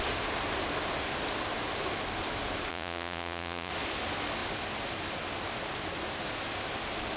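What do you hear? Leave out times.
Heavy tropical-storm rain pouring steadily, a dense even hiss.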